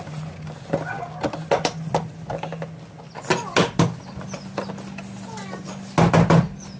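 Sharp clicks and taps of a plastic car bumper cover being pressed and seated against the fender, with a quick run of loud clicks about six seconds in, over a steady low hum.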